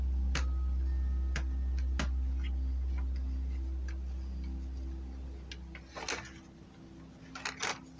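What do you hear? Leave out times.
Scattered clicks and light taps of small plastic parts and tools being handled on a worktable.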